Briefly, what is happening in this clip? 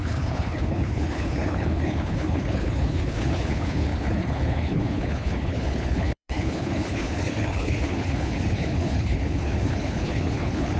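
Freight wagons rolling past on the rails, a steady rumble of wheels and rattling cars.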